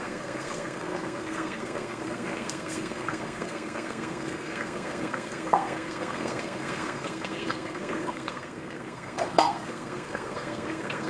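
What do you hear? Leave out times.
Green curry bubbling at a simmer in a metal pot.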